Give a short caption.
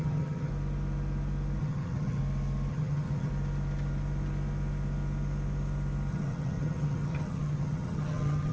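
Skid steer's diesel engine running at a steady speed, a constant low drone.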